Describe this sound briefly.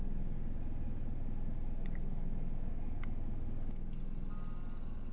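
Heavy fire water tender truck's engine running steadily as it drives by.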